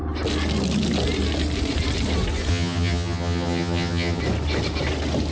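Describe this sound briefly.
Water from a hose running into an animal water trough.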